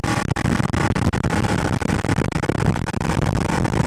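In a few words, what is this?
outboard motor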